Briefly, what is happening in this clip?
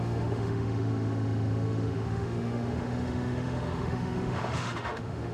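Kawasaki Mule Pro-FXT side-by-side's three-cylinder engine running steadily while it drives along a gravel trail.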